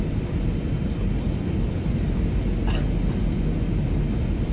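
Airliner cabin noise during the descent to land: a steady low rumble of the jet engines and airflow heard from a window seat, with two brief faint clicks near the middle and the end.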